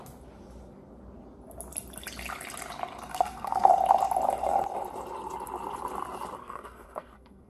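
Coffee poured from a stainless-steel jug into a ceramic mug: a steady pouring stream starting about one and a half seconds in and stopping shortly before the end.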